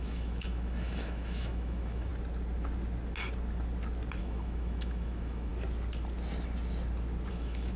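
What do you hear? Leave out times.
Close-up eating sounds of creamy spaghetti carbonara: soft chewing, with a handful of sharp clicks of chopsticks against the bowl and pot, over a steady low hum.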